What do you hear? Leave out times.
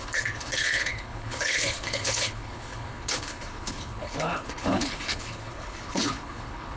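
Small metal hardware (nuts, bolts and washers) clinking and rattling as it is handled.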